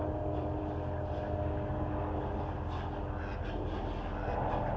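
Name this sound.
engine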